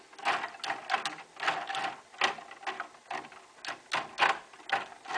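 A rapid, irregular run of small clicks and knocks, about four a second.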